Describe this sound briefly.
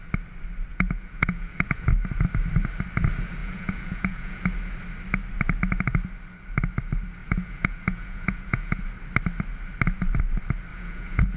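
Mountain bike rolling fast down a rough dirt trail: a steady rumble of tyres on gravel with frequent rattles and knocks as the bike and camera jolt over bumps.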